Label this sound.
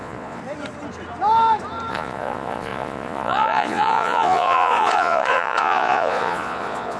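shouting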